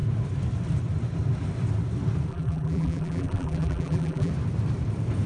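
Tourist road train moving along at a steady pace, heard from inside its open-sided passenger carriage: a continuous low drone of the drive with no change in pitch.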